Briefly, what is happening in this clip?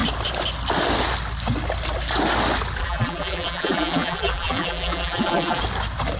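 Water being bailed out of a shallow muddy ditch with a plastic bucket.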